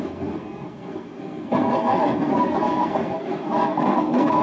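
Running noise inside a moving JR Kyushu 305 series train, heard from a motor car with a Toshiba permanent-magnet-motor VVVF drive: wheel and rail rumble. Under that is a cluster of steady humming tones that comes in suddenly a little under two seconds in, and everything grows louder from there.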